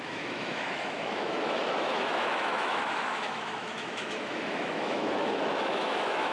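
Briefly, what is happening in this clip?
Freightliner Argosy's 620 Cummins diesel running through an 8-inch straight-pipe single stack as the loaded truck drives slowly on gravel, its exhaust note rising and falling in several long swells.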